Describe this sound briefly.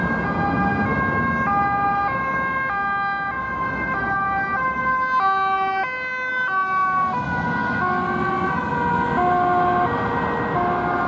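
Dutch police vehicles' two-tone sirens sounding on an urgent run, alternating steadily between a high and a low note. Two sirens are heard at once for part of the time, out of step with each other.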